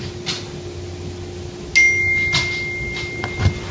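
A single clear, high ringing tone that comes in suddenly about halfway through and fades slowly over the next two seconds, over faint rustling.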